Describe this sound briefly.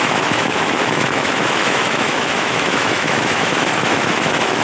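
Heavy rain falling steadily on bamboo leaves, foliage and leaf-littered ground: a dense, even hiss made of countless fine drop impacts.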